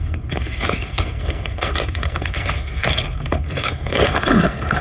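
Webcam packaging crinkling and rustling as the camera and its cable are worked out of the box: irregular crackles with a sharp click about three seconds in, getting busier near the end.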